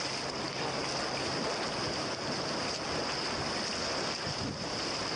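Rushing river rapids churning around a tandem kayak as it runs through whitewater, with paddle strokes splashing. Wind buffets the microphone.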